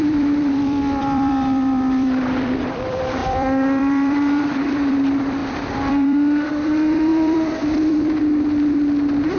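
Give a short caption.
Suzuki Bandit 650N's inline-four engine running at high revs at highway speed, its pitch holding mostly steady with small rises and steps as the throttle changes.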